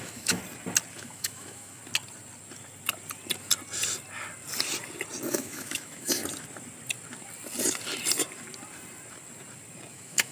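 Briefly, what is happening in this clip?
Close-up bites and wet chewing of fresh star fruit by two people: a long run of sharp crunches and clicks, bunched in some stretches and sparse in others.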